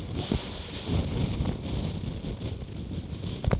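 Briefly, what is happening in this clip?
Wind on the microphone and water rushing along the hull of a Laser Radial sailing dinghy moving fast under sail.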